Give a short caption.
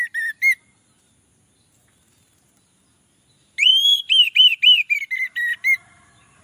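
Caged orange-headed thrush singing in short loud phrases of rapid, repeated, arching whistled notes, about seven phrases with pauses between.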